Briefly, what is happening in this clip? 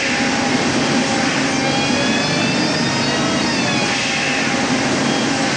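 Film snow-effect cannons blowing fake snow with air: a steady rush of air with a faint whine that wavers slightly in pitch.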